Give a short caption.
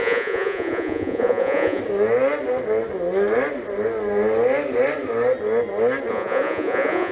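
Racing car engine revving, its pitch rising and falling over and over as the throttle is worked, heard at a distance.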